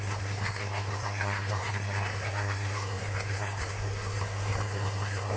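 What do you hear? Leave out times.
Wire whisk stirring thin béchamel sauce in a metal saucepan, with continuous sloshing and quick small clicks of the wires against the pan. The sauce is still thin and is being whisked steadily over the heat so that it thickens without lumps. A steady low hum runs underneath.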